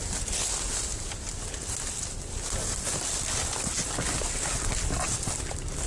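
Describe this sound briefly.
Leaves and branches rustling and snapping against a helmet camera as it pushes through woodland undergrowth, with scattered sharp knocks.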